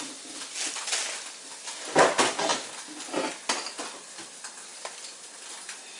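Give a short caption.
Rummaging in a refrigerator to take out a bag of broccoli.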